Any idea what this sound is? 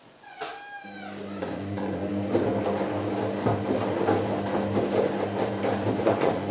Sound effects > Objects / House appliances
Washing Mashine
Old recording, made probably with phone left next to a working washing machine, in early 2015.